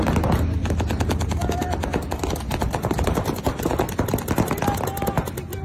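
Paintball markers firing in rapid strings, many shots a second from several guns at once, as players trade fire across the field.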